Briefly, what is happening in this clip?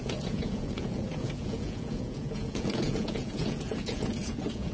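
EMC Golf riding over a rough concrete lane: a steady low rumble of road and wind noise, with scattered knocks and rattles from the body and the newly fitted swing-arm suspension over bumps.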